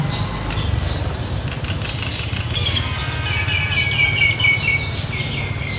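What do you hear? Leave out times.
Outdoor ambience of birds chirping, with repeated short chirps and a few quick trilled runs, over a steady low rumble.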